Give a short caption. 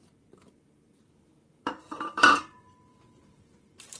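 A metal bundt pan and a china plate clattering and knocking together as the baked cake is turned out of the pan onto the plate.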